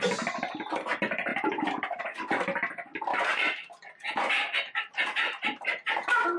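Flute played with extended techniques: airy, breath-heavy tones and noises, fairly continuous at first. After a short break about three and a half seconds in, they break into a string of short, choppy bursts.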